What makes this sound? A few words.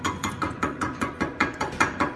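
chipping hammer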